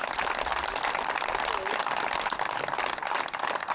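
A small crowd applauding, with many hands clapping at once in a dense, steady patter.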